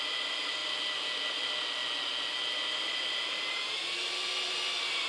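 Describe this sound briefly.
Electric magnetic-base drill press running steadily under load, its bit boring into steel round stock, a constant motor whine.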